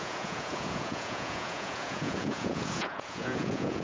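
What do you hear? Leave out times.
Heavy rain pouring down and floodwater rushing over a street, a loud, steady hiss.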